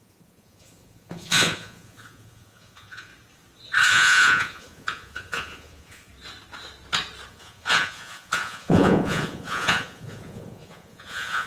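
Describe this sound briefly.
Metal kitchen utensils clinking and knocking as a steel chakli press is handled, loaded with dough and closed.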